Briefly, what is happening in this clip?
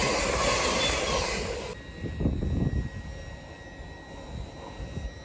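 LNER Azuma (Hitachi 800-series) train passing close at speed.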